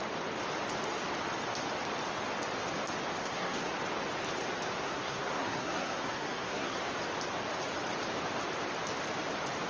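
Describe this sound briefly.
Gentle rain falling steadily: an even hiss flecked with the fine patter of individual drops.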